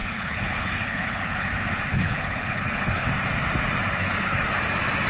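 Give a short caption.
John Deere 9620RX quad-track tractor's diesel engine running steadily under load as it pulls a Horsch Joker 12 RT disc cultivator through the soil, with a dense steady hiss over the engine.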